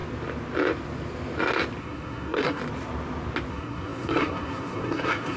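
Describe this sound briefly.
Crunchy bites and chews of compressed cornstarch chunks.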